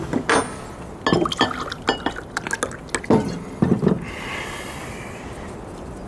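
Tableware on a wooden table during a meal: glass, plates and cutlery clinking and knocking in a string of sharp taps, the loudest about half a second in.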